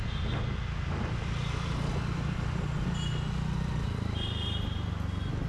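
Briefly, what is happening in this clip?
Wind rumble on the microphone of a scooter riding through city traffic.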